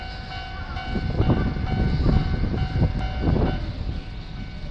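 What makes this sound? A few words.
crossing bell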